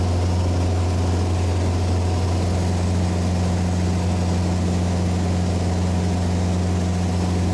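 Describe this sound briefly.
Single-engine piston light aircraft's engine and propeller heard inside the cabin: a loud, steady drone with a deep fixed pitch while the plane climbs after takeoff.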